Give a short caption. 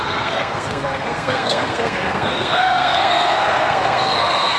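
Volleyball game in a large hall: many voices of players and spectators talking and calling, with sharp hits of volleyballs being played.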